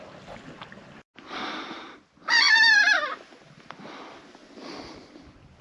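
An animal's call: one loud, wavering cry falling in pitch, lasting under a second, about two and a half seconds in. A shorter burst of hiss comes just before it.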